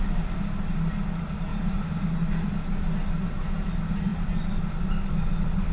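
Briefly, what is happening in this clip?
Tyne & Wear Metrocar running along the track, heard from inside the cab: a steady low rumble of wheels and motors, with an occasional knock over the rails.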